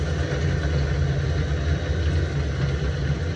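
CNC lathe running with its spindle turning the workpiece while an indexable square-insert drill cuts into the metal: a steady, loud machine drone with a low hum and a hiss of cutting noise over it.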